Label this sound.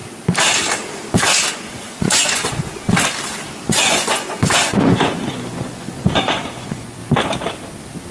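trampoline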